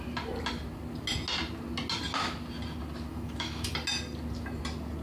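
Spoons and forks clinking and scraping on plates as several people eat, a string of scattered clinks with the sharpest about one and a half, two and a half and four seconds in, over a faint steady hum.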